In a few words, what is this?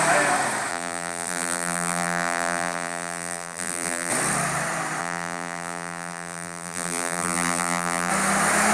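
jeep engine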